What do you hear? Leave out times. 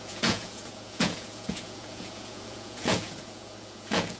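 Cardboard egg crates being knocked against the side of a roach bin to shake the Dubia roaches off.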